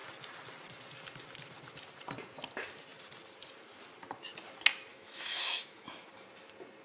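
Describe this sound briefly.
A tissue wiping a small metal disc on a workbench, with scattered light clicks and knocks as the disc and small metal parts are handled on the bench top.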